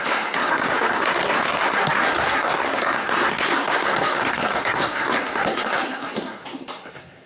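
Audience applauding: many people clapping loudly for about six seconds, then dying away near the end.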